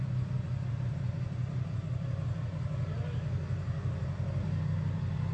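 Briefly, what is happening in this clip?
Duramax 6.6 L V8 turbodiesel in a Chevrolet 2500HD pickup, just started and running steadily near idle while the truck creeps forward.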